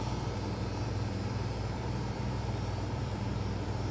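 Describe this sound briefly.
Walk-in cooler condensing unit running with a steady low hum while its compressor pumps the refrigerant down into the condenser and receiver.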